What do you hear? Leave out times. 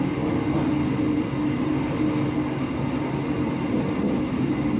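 Passenger train carriage running on the rails: a steady rumble and hum of wheels on track.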